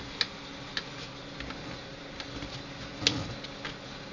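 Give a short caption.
Irregular light clicks and taps of fingers handling wires and parts inside an open plastic fence charger case.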